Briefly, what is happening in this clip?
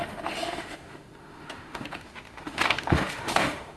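Thin clear plastic blister packaging being handled and pulled apart.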